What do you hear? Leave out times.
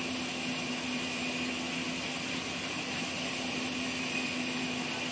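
Horizontal band sawmill running, its blade cutting lengthwise through a log on the trolley carriage with a steady mechanical noise.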